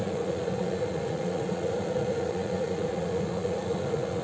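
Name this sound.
fan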